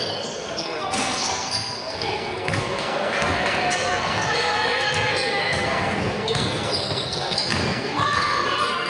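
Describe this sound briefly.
Live basketball game sound in a sports hall: the ball bouncing on the wooden court and sneakers squeaking, with shouting voices of players and spectators echoing in the hall.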